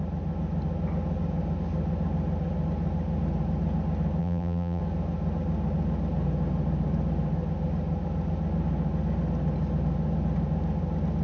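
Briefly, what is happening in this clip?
1985 Camaro IROC-Z's 305 tuned-port-injected V8 idling steadily at a cold-start fast idle of roughly 1,100 rpm while it warms up.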